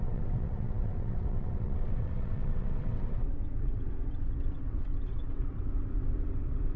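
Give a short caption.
John Deere tractor's diesel engine running steadily, heard from inside the cab.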